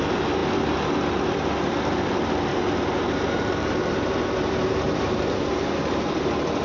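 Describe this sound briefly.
A miniature model thresher running: its small motor and spinning drum give a steady mechanical running sound.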